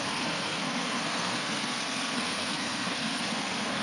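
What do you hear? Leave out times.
Ocean surf breaking and washing over the sand and rocks close by, a steady, continuous rush of water and foam.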